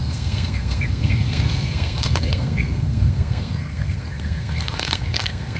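Rustling of grass and leaves with a few sharp clicks and snaps as hands set a string-and-twig bird trap on the ground. The loudest snap comes about five seconds in, over a low rumble.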